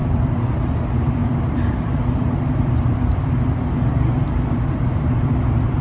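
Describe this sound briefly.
Steady low engine rumble of a running vehicle, loud and unchanging, with a constant hum.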